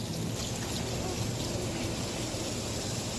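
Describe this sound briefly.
Garden hose spraying water onto a trampoline mat, a steady rush of water.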